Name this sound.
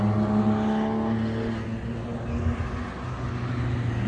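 race car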